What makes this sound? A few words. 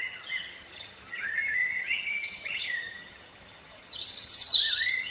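bird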